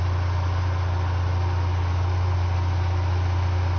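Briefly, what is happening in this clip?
Komatsu D53P bulldozer's diesel engine running steadily with a deep drone, working under load as its blade pushes soil.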